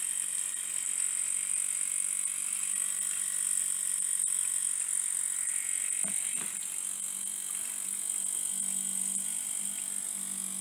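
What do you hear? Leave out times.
Two small scratch-built oscillating-cylinder ('wobbler') model steam engines running steadily on live steam, with a steady high hiss and a low hum.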